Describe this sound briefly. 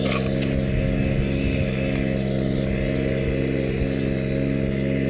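An engine running steadily at an even speed, a constant low drone.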